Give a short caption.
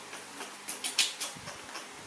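Scattered short taps, scratches and rustles of handling and movement on bedding.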